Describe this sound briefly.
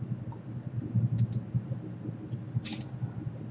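Computer mouse clicking, half a dozen short clicks at uneven intervals over a faint, steady low hum.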